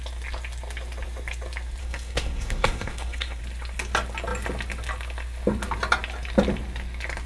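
Eggs frying in avocado oil in a pan: a steady sizzle with frequent small crackles and pops.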